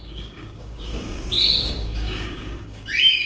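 A few high bird chirps over a faint low rumble, the loudest about one and a half seconds in, and a rising call near the end.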